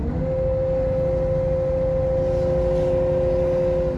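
Kato 20-ton mobile crane's diesel engine revving up and then held steady at high revs, heard from the operator's cab.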